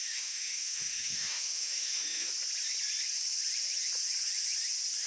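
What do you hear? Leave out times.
Steady, high-pitched chorus of summer cicadas shrilling in the trees.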